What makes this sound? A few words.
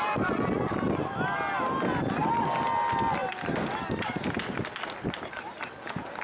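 shouting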